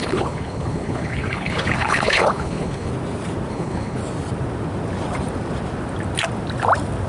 Foz do Sousa, Portugal Mapa Sonoro do rio Douro. Sousas estuary, Portugal. Douro River Sound Map
Foz do Sousa, Portugal